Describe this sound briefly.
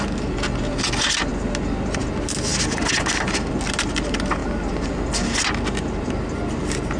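Scattered small clicks and scrapes of a laptop SO-DIMM RAM module being handled and pushed into its memory slot, over a low steady hum.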